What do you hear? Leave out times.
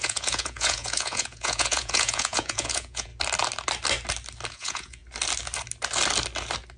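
Yellow Paqui One Chip Challenge wrapper being torn open and crinkled by hand, in repeated bursts of crackling with brief pauses between them.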